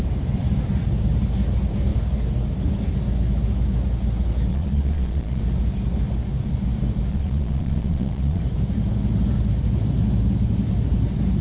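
Passenger train running along the track, heard from inside the coach as a steady low rumble.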